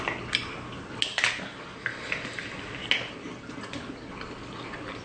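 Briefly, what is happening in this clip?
Snow crab legs from a seafood boil being cracked and picked apart by hand: scattered sharp crackles and clicks of shell, with wet eating sounds.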